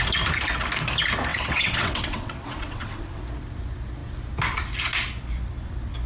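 Small plastic containers handled by hand: a plastic mixing cup and an epoxy bottle clicking and rattling in a quick run of light clicks for about two seconds. Two sharper clicks follow past the middle as the bottle's plastic cap is worked.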